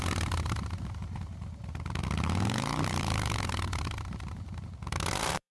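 Yamaha Virago XV750 V-twin motorcycle engine revved twice, its pitch climbing and falling back each time. A short loud burst of noise comes near the end, and then the sound cuts off.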